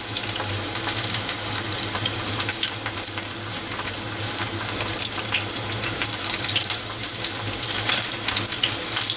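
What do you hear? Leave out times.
Battered vegetable tempura (eggplant, fern fiddleheads and angelica-tree buds) deep-frying in a pot of oil: a steady high sizzle thick with crackles. The sizzle has not died down, the sign that the tempura is not yet ready to lift out.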